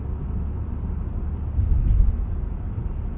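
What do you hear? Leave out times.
Steady low rumble of a car driving, heard from inside the cabin.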